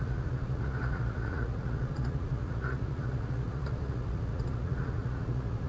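Steady low background hum with a few faint, scattered clicks from someone working a computer.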